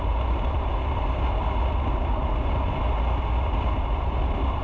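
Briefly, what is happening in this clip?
Motorcycle on the move: a steady, loud low rumble of engine and riding noise.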